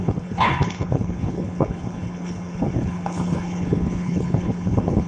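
A dog barks once about half a second in. After that come scattered light knocks and taps as a bulb holder is batted and rolled across a tiled floor, over a steady low hum.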